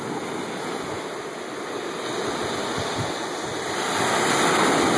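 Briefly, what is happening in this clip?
Small ocean waves breaking and washing up a sandy beach: a steady rush of surf that swells and fades with the waves.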